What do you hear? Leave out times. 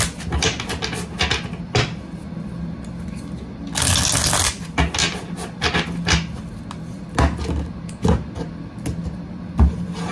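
A deck of tarot cards shuffled by hand.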